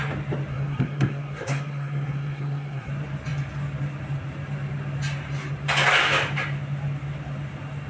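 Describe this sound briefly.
A steady low machine hum.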